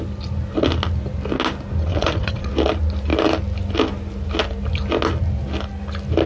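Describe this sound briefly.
Slate chips being bitten and chewed close to the mouth.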